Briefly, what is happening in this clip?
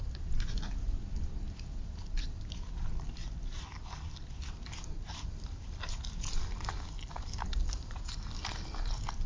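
Wooden spoon stirring a thick, wet spice-and-oil paste in a plastic bowl.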